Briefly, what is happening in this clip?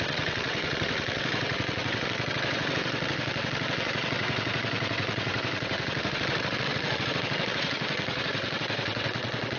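Small engine of a two-wheel hand tractor (Quick Capung Metal) running steadily with a rapid, even chugging while it pulls a harrow through a flooded rice paddy.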